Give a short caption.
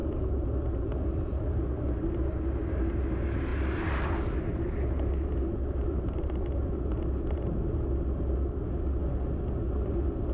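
Steady low rumble of wind buffeting the microphone of a camera moving along a road, with road noise.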